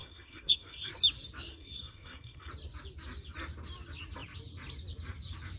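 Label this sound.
chick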